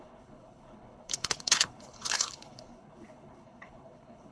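Card-backed plastic stamp packaging crinkling as it is handled and turned over: two short bursts of rustling, a little over a second in and again about a second later, with a sharp click in the first.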